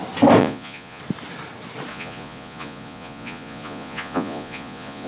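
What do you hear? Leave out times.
A horse being handled in a stall.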